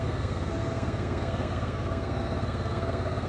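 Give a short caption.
An engine running steadily, with no change in pace.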